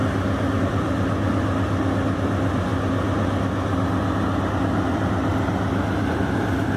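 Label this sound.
diesel locomotive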